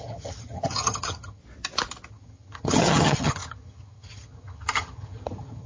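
Scattered light clicks and rustling of hands handling the phone and parts, with one louder scraping rustle lasting under a second about two and a half seconds in.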